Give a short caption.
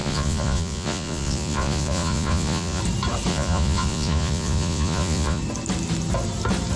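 Minced garlic sizzling in hot vegetable oil in a stainless steel pot, being fried until fragrant, while a spatula stirs it with frequent scrapes and taps against the pot.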